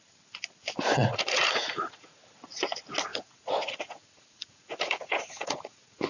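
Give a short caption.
Paper rustling and crinkling as glossy comic book pages are turned and handled.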